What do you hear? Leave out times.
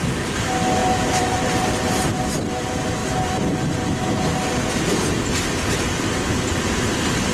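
Coal hopper cars of a freight train rolling past at a grade crossing: a steady rumble and clatter of steel wheels over the rail joints.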